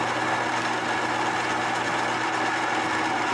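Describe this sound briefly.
Built-in burr grinder of a Gaggia Brera super-automatic espresso machine running steadily, grinding beans for a shot at the three-bean strength setting.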